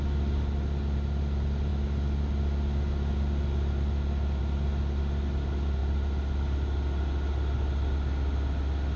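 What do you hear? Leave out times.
Cessna 172's piston engine and propeller droning steadily inside the cabin in flight.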